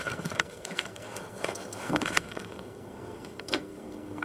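Scattered light taps, clicks and rustles of handling, with a faint steady hum coming in near the end.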